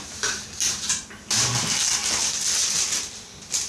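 Packaging being handled: a cardboard insert scraping as it is lifted out of a box, then a plastic bag crinkling for about two seconds.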